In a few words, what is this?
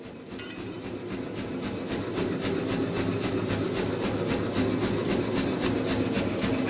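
power hammer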